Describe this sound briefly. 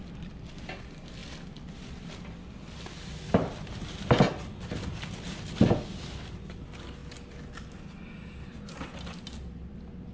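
Unpacking noises from handling the boxed trike parts.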